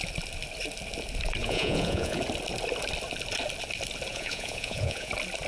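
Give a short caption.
Muffled water sound heard through an underwater camera housing.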